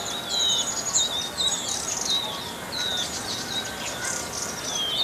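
Several songbirds chirping, with short high notes and quick down-slurred whistles overlapping one another, over a steady background hiss.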